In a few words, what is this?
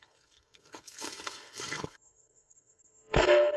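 air rifle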